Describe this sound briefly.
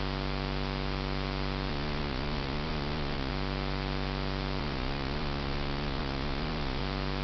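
Steady electrical hum of several fixed tones over a light hiss, unchanging throughout.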